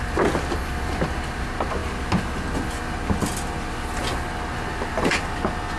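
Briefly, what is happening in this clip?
A steady low hum with a few faint steady tones above it, broken by scattered light knocks and clicks.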